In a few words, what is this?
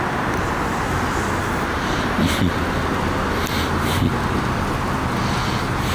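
traffic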